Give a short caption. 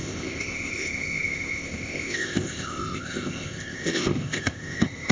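Electric centrifugal juicer motor running steadily with a low hum and a high whine, grinding apple and orange pieces.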